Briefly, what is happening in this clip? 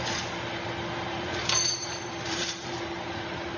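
Steel lifting chain clinking against a large steel shaft as the crane sling is taken off.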